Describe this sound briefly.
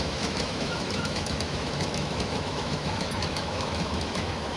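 G-scale model freight train rolling past on floor track: a steady low hum and rumble from the powered diesel units, with the wheels of the freight cars clicking over the rail joints.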